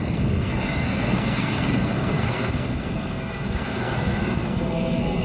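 A steady, loud low rumble with an even hiss above it.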